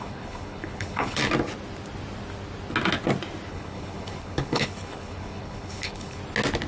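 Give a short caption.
Scattered light clicks and taps of card and crafting supplies being handled on a work table, at irregular intervals.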